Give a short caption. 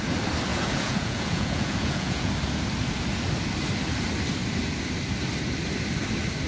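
Floodwater of a swollen mountain stream rushing and churning as whitewater over rapids and a stone weir, a steady loud rush; the stream is in spate after days of heavy rain.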